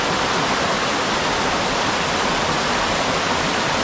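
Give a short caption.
Water of a rocky mountain brook rushing steadily over cascades and small waterfalls.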